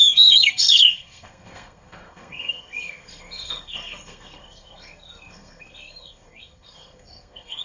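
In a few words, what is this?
magpie-robin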